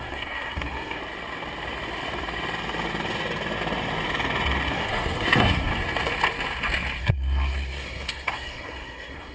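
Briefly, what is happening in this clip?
Steady rumble of a vehicle's engine.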